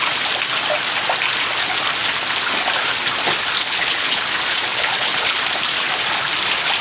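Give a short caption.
River water flowing steadily: an even rush with many small splashes and drips throughout.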